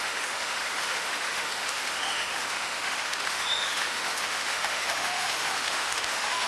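Studio audience applauding steadily after a ballroom tango performance ends, with a few short high calls rising above the clapping.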